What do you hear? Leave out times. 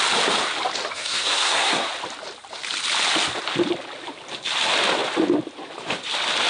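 Water splashing and sloshing in irregular surges, with many short splashes.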